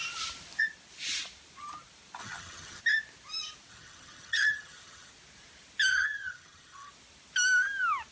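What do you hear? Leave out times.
A four-week-old Birman kitten mewing over and over: about ten short, high-pitched mews.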